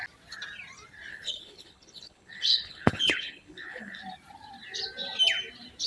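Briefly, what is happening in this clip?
Birds chirping and twittering.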